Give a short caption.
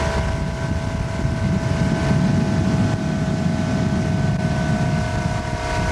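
Tow boat's engine running steadily at speed while pulling a water skier: a steady whine over a low rumbling rush of wind and water.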